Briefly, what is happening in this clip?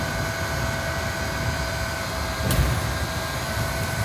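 Cabin sound of a Mercedes-Benz Citaro C2 G articulated bus under way: a steady low rumble of drivetrain and road.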